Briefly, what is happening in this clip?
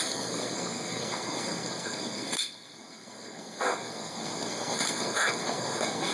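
A few sharp clicks over faint background.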